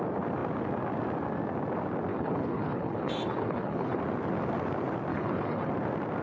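Steady wind rush over the microphone mixed with road noise from a moving vehicle, with a short high-pitched beep about halfway through.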